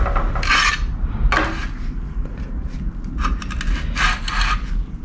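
A metal spirit level scraping and sliding over a flat steel plate in several short strokes, with a sharper metallic clack about one and a half seconds in, as the plate is checked for straightness.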